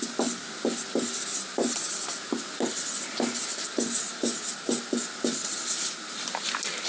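Marker writing on a whiteboard: short scratchy strokes with light taps, about two a second.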